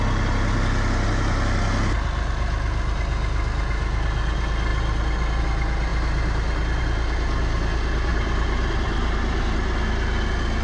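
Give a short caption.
Massey Ferguson 254S tractor's diesel engine running steadily, heard close up.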